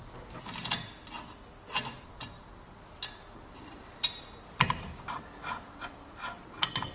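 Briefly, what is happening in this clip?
Rusty cast-iron hand-cranked grain mill being worked by hand.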